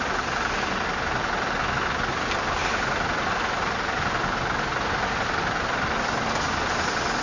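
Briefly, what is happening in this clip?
Heavy diesel engines of a Scania R580 V8 truck and a Volvo wheel loader running steadily while the loader works beside the truck.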